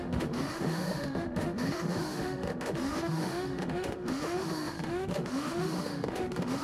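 Two cars on a two-step launch limiter, engines revved up and down over and over against the limiter, with loud popping and cracking from the exhausts as they spit flames.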